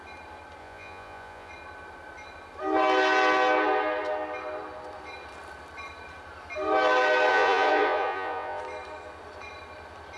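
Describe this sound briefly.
Nathan K5LA five-chime air horn on an approaching diesel locomotive sounding the grade-crossing signal: long, long, short, long. After the horn the locomotive's engine rumble grows louder as it nears.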